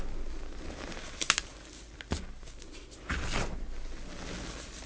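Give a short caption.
Hands squeezing and churning a heap of crumbled gym chalk.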